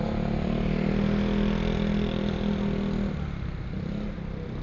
Yitong St., Zhongshan Dist. - In the Street
Walking on the road, Environmental sounds, Construction noise, Motorcycle sound, Traffic Sound, Binaural recordings, Zoom H4n+ Soundman OKM II
6 February 2014, 17:24